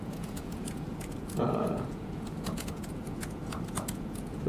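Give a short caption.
Typing on an Apple MacBook keyboard: a run of light, irregular key clicks as a command line is entered.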